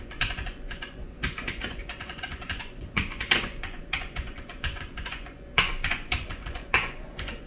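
Typing on a computer keyboard: a run of irregular key clicks, with a few sharper, louder strokes scattered through.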